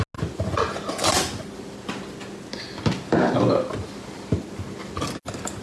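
Hands handling a cardboard trading-card box: scattered light taps, clicks and rustles, the loudest about three seconds in.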